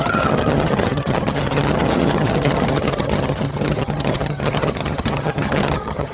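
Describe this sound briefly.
Strong wind buffeting the microphone and a rush of air as an open Test Track ride vehicle speeds around the banked outdoor loop, over the steady rumble of the car on the track.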